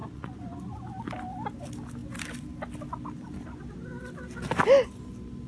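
Chickens clucking: a few soft clucks in the first couple of seconds, then one loud, short cluck with a falling pitch about five seconds in.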